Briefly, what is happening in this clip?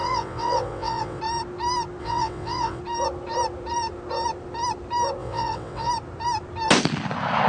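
A gunshot.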